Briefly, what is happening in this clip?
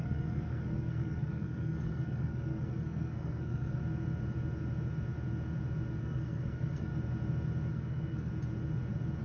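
Boeing 787-10's General Electric GEnx turbofan engines heard from inside the cabin: a steady low drone with a few thin steady tones above it, unchanging throughout.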